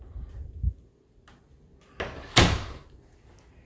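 An interior closet door handled and pushed shut, with a single knock about two and a half seconds in and faint low bumps in the first second.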